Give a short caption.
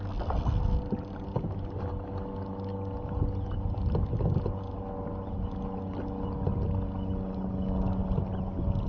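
Boat motor running at a steady pitch, with light knocks now and then.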